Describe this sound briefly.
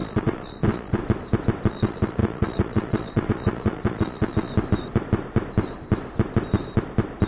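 Fireworks barrage.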